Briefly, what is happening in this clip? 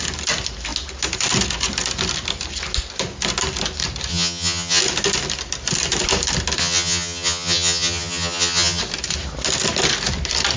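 Peeled willow rods creaking and clicking as they are woven in and out between the stakes of a wicker basket wall, with irregular sharp clicks and rustles.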